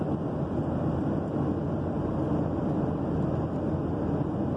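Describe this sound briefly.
Steady rushing cabin noise of a Boeing 737 airliner in cruise flight.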